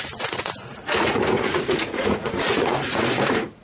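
Packaging rustling and crinkling, with a few light knocks, as a bottle is lifted out of a cardboard kit box.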